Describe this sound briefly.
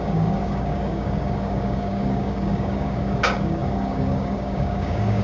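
A steady low hum with a faint higher tone above it, and soft low notes that shift underneath.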